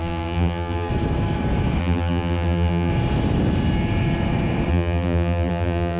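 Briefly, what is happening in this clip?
Two-stroke moped engine running hard at high revs on a race track, its pitch held fairly steady.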